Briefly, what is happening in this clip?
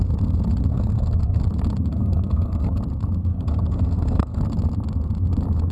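Steady low rumble of wind buffeting a bike-mounted camera's microphone, mixed with mountain bike tyres rolling over a dirt road, with a few brief knocks from bumps along the way.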